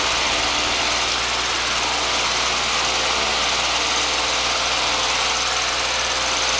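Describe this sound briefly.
A Piper PA-22/20 Pacer's 135-hp Lycoming four-cylinder engine and propeller run steadily at full takeoff power during the climb-out just after lift-off, heard inside the cabin.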